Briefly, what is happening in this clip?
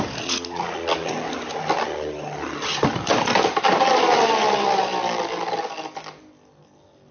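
A few clicks.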